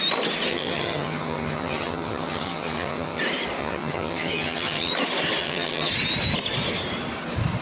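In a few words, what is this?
RC monster truck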